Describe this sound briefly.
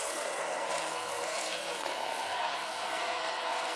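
Large electric scale model AH-1 Cobra helicopter in flight, with a steady whir of its rotor and electric drive carrying a faint constant high tone.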